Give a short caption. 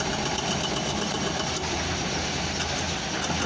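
Diesel engines of several hydraulic excavators and dump trucks running together in a dense, steady drone.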